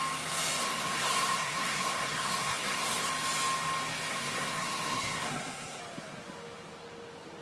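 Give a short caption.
Vestergaard Elephant Beta de-icing truck's forced-air nozzle blasting de-icing fluid: a loud, steady rushing with a high whine.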